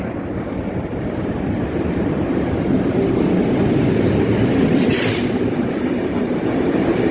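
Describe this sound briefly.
PKP Intercity passenger train, hauled by an EP09 electric locomotive, rolling past along the platform as it arrives.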